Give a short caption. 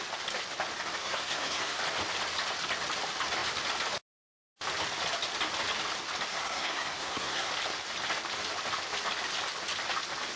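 Hail and rain pelting the ground and nearby surfaces: a loud, dense, steady patter of countless small ticking impacts.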